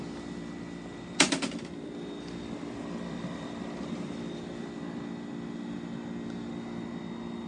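1960s Westinghouse Mobilaire 7000 BTU window air conditioner running, with a steady compressor hum of several held tones over fan and airflow noise. The compressor is prominent and the cabinet rattles because the unit is not installed. About a second in, there is a sharp clack with a short rattle as the flip-up front cover is closed.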